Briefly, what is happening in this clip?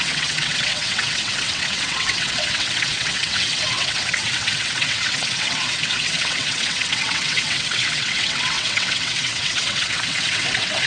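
Breaded chicken wings deep-frying in hot soybean oil in a wok: a steady sizzle with fine crackling.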